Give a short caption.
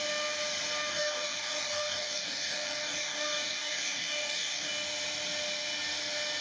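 CNC router spindle running steadily while its bit carves a relief into a wooden door panel: a constant whine of several steady tones over the rasp of the bit cutting wood.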